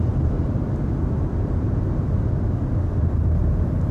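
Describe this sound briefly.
A boy coughing.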